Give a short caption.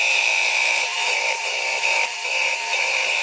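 Band saw running and cutting through a thick wooden block, a steady high whine with the rasp of the blade in the wood.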